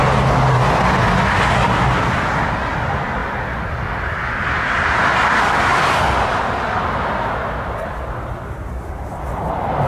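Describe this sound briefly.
Jet airliner engines at taxi power: a steady rushing noise that swells and fades several times.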